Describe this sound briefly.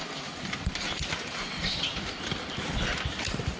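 Hoof nippers snapping through the wall of a laminitic horse's hoof during a trim.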